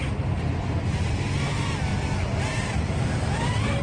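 Kingkong 110GT brushless micro racing quadcopter on RotorX 2535 bullnose props in flight, its motors giving a faint whine that wavers up and down in pitch with the throttle, over a steady low background rumble.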